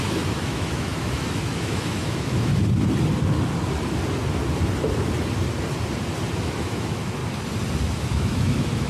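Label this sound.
rain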